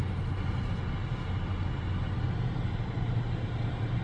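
Steady car engine and road rumble heard from inside the cabin while the car moves slowly.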